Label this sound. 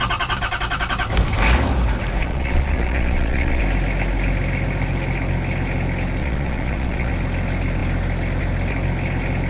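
car engine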